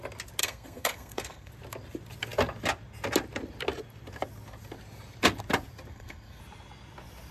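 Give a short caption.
Hands handling an aftermarket tail light and its mounting hardware on a car's trunk lid.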